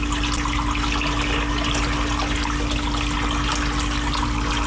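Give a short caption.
Water trickling steadily in a soft-shell crab holding tray, over a steady low hum.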